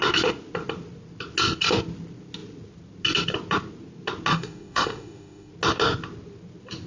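An irregular series of light clicks and clinks from small hard objects being handled on a hard surface, some ringing briefly.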